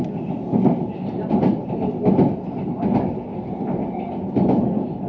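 Train running along the track, heard from inside the carriage: a steady rumble with repeated clacks about once a second as the wheels pass over the rail joints.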